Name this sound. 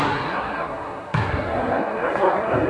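volleyball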